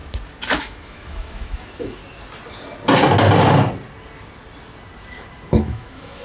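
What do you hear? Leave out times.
Handling of pour-over coffee equipment.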